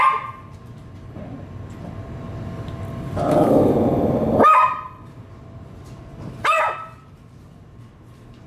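Senior blind Maltese barking: three short barks, one just after the start, one about four and a half seconds in and one about six and a half seconds in, with a rough, noisy sound for about a second before the second bark. The captions call it distress that comes from a neurological disorder.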